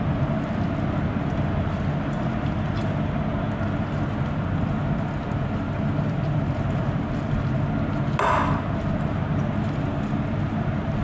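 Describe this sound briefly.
Hands squishing and mixing wet marinated soya chaap pieces in a bowl, over a steady low hum.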